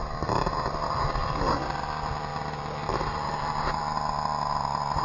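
Small nitro engine of an RC monster truck idling steadily, with a few knocks about half a second in and again near the end.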